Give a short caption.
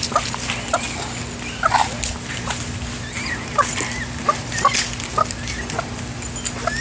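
Black Shoulder hybrid peahen giving her repeated soft clucking food call, summoning her chicks to treats, with short chirpy calls and scattered sharp taps through it.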